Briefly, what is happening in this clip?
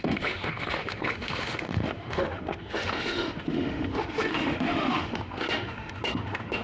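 Metal spoon stirring thick porridge in a large aluminium pot, with irregular clicks and knocks as it strikes the pot, mixing in sugar that has just been added.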